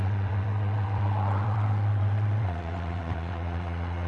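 Honda Gold Wing's 1833 cc flat-six engine running steadily as the motorcycle cruises. About two-thirds of the way through, the engine note drops and quietens.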